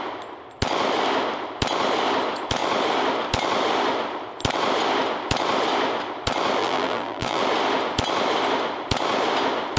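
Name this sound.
pistol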